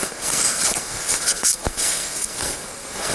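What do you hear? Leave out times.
Quilt and bedding rustling as the covers are moved about.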